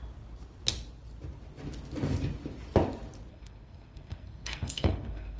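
Small handling noises from a bundle of automotive harness wires: three sharp clicks, the first the loudest, with faint rustling and shuffling of wire between them.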